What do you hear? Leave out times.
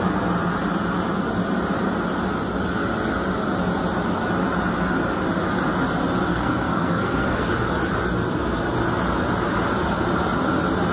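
Hose-fed propane wand torch burning steadily, an even rush of gas flame held against plywood to scorch its grain.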